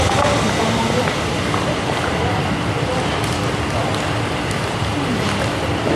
Gare Cornavin, Quai, Place de Cornavin, Genève, Suisse - Cornavin Station
Quai 1 de la Gare Cornavin. Période de semi confnement Covid19. On entend les voyageurs, l’escalateur, des femmes qui discutent en mangeant un sandwich, les annonces de la gare, un train qui entre en gare voie 1.
Platform 1 of the Cornavin train station. Covid19 semi-confinement period. We can hear travelers, the escalator, women chatting while eating a sandwich, announcements from the station, a train entering station track 1.
Rec Zoom H2n M+S - proceed.
Schweiz/Suisse/Svizzera/Svizra